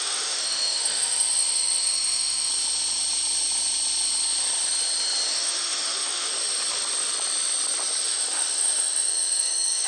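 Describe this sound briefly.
Align T-Rex 450 Sport electric RC helicopter spooling up its rotor head, fitted with homemade LED night blades.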